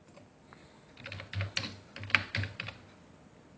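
A short run of faint, irregular light clicks and taps in the middle of an otherwise quiet pause: handling noise from the phone filming the page as it is moved.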